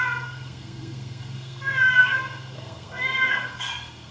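Domestic cat meowing three times, short calls spaced about one and a half seconds apart, with a brief click just after the third.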